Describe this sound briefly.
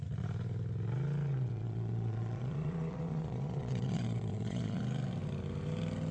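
Off-road vehicle engine revving on a rocky trail climb.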